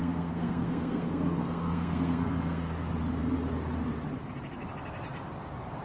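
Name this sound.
vehicle engine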